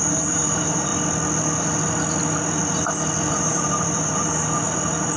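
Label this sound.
crickets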